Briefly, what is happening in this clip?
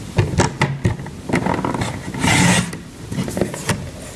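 Sliding-blade paper trimmer cutting patterned designer paper diagonally: the blade scraping along its rail through the paper, amid paper sliding and rustling as the pieces are lined up and handled. The sound comes as a series of short scraping strokes.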